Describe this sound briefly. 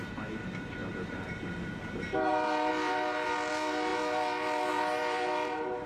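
Diesel locomotive's multi-note air horn sounding four blasts, long, long, short, long: the standard warning for a grade crossing.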